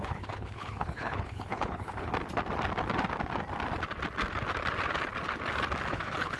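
Wind buffeting the microphone on the open deck of a moving passenger ferry, over the low steady drone of the ferry's engines and the rush of water.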